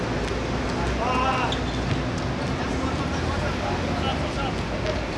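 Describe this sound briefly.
Players shouting and calling to each other during a football match, with a few sharp knocks of the ball being kicked over a steady low background hum.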